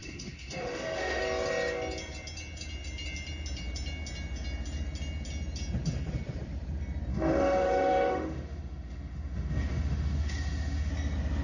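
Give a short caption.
CSX freight train passing, its diesel locomotives running with a steady low rumble while the lead unit's air horn sounds five blasts: three long, one short, one long, the last four in the long-long-short-long pattern sounded for a grade crossing. After the horn stops, the rumble and clack of tank car wheels on the rails carry on.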